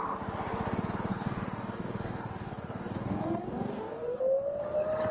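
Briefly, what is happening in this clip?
Electric scooter's motor whining as it pulls away and gathers speed.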